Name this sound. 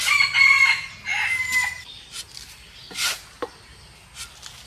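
rooster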